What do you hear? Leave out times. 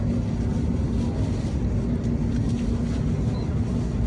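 Steady hum and hiss inside a Shinkansen N700A passenger car standing at the platform.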